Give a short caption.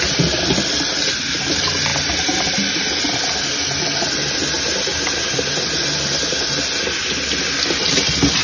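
Kitchen tap running steadily into a stainless steel sink while raw chicken wings are rinsed in a bowl, with a few sharp knocks.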